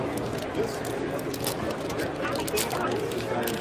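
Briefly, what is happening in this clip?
Foil trading-card pack wrapper crinkling and being torn open by hand, a scatter of short crackles, over a background of voices.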